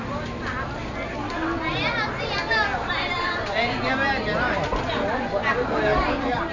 Ln., Sec., Wenhua Rd., Banqiao Dist., New Taipei City - Traditional markets
Banqiao District, New Taipei City, Taiwan, 3 November 2012, 09:30